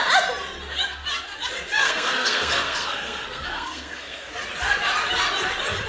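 Audience laughing, swelling and fading in waves.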